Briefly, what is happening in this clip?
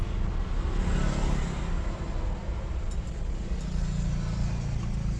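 Motor vehicle engine running.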